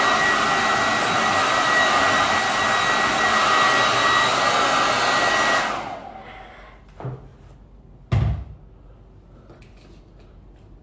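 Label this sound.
hair dryer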